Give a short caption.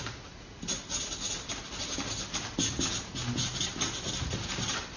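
Marker drawing and writing on flip-chart paper.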